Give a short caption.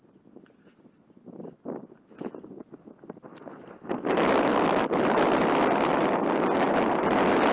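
Strong prairie wind buffeting the microphone.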